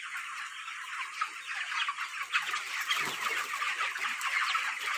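A large flock of 25-day-old broiler chickens peeping all together: a dense, continuous chatter of many short high calls overlapping, growing a little louder near the end.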